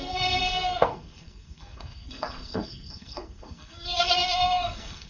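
A goat bleating twice, each call about a second long and a few seconds apart, with a run of short high chirps in between.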